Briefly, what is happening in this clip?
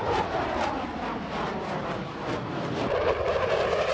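Fighter jet engine noise as a single jet flies past and climbs away.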